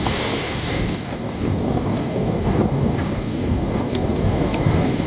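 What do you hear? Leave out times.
Wind rumbling on the microphone and water lapping against shore rocks, with a few faint light clicks.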